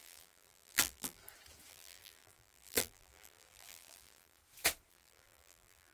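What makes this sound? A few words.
dripping water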